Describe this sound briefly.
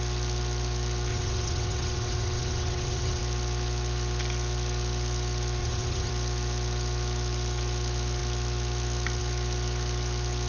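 Steady low electrical hum with hiss, as picked up by a webcam microphone, with a few faint clicks.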